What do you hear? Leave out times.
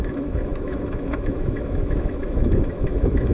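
Wind buffeting the microphone of a handlebar-mounted camera on a moving bicycle.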